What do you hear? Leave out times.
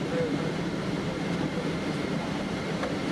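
Steady cabin noise inside a Boeing 777-200ER taxiing after landing: a continuous hum of the aircraft's engines and air conditioning with the rumble of the airliner rolling along the taxiway.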